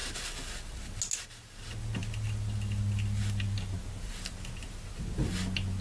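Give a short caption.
The Raymarine ST4000+ autopilot's drive motor and planetary gearbox, run briefly off bench leads. Two sharp clicks come as the wires are touched on.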